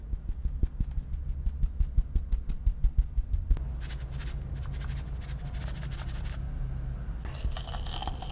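Cocoa powder being sifted over the cream top of a tiramisu: a fast run of light ticks for about four seconds, then softer ticks. Near the end a knife cuts into the dessert with a scraping squeak.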